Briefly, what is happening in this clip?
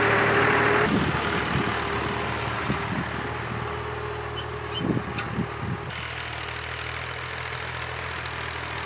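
New Holland Al-Ghazi 65 hp diesel tractor engine running steadily under load, pulling an 11-tine cultivator, with a steady whining tone over the engine note.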